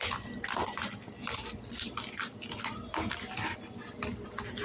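Fork stirring a wet batter of egg, shredded cabbage and chicken in a plastic container: faint, irregular wet squishing with light clicks of the fork against the plastic.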